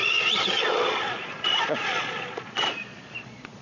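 A man laughing in a high, wavering whinny-like laugh that fades out over the first second and a half, followed by a few short, faint sounds.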